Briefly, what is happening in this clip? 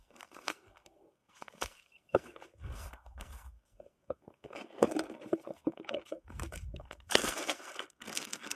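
Plastic zip-lock bag of soaked couscous crinkling as it is handled and worked down into a plastic food pot.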